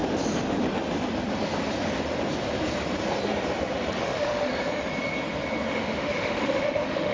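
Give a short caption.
Freight train's tank cars and loaded gondolas rolling past on the rails in a steady, loud rumble of wheel noise.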